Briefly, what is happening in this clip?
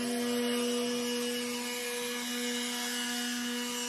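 Gas backpack leaf blower running steadily at high throttle.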